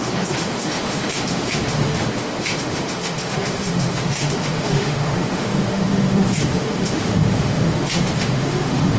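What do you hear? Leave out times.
Grooming shears snipping a dog's coat.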